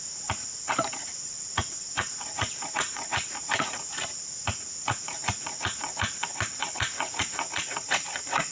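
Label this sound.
blade chopping wood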